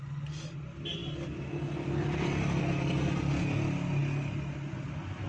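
A motor vehicle engine running steadily in the background, swelling louder for a second or so around the middle and then easing back. A short sharp click or scrape comes near the start.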